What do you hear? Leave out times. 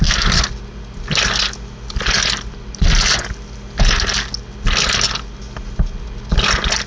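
A hand kneading raw ground pork and beef meatloaf mix in a stainless steel bowl.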